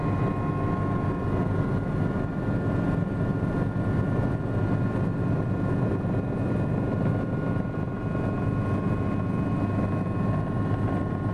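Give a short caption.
Helicopter engine and rotor noise heard inside the cabin on a descending approach to land: a steady low rotor drone under a constant high whine.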